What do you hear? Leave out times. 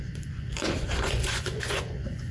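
Foam tubing being pressed and hot-glued around the cut edge of a rubber tire: scattered crinkling, tearing and clicking handling noises, over a faint steady low hum.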